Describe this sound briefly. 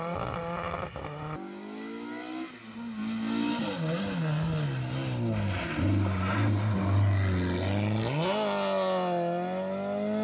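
Rally car engine revving hard, its pitch climbing and dropping again and again through gear changes and lifts, with tyres skidding on the stage.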